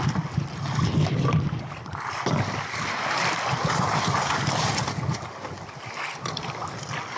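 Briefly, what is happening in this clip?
Wind and choppy sea water splashing around a small outrigger fishing boat, swelling and easing, with a few sharp knocks.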